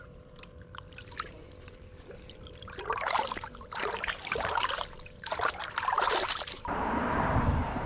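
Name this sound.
water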